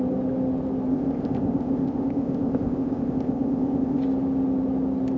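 Bow-mounted electric trolling motor running with a steady, even hum.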